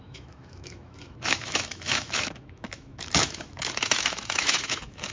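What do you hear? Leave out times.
Crisp Japanese seafood snacks and their plastic packets being handled by hand.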